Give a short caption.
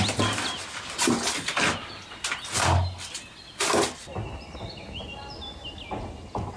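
Scattered knocks and thuds at irregular intervals.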